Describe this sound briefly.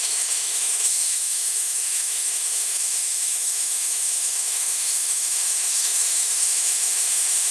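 Pieces of carp shallow-frying in hot oil, a steady sizzle.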